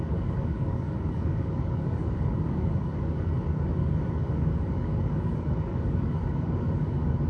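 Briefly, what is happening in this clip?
Cabin noise of a Boeing 737-800 in the climb after takeoff: its CFM56-7B turbofan engines and the airflow give a steady low rumble, with a few faint steady hums above it.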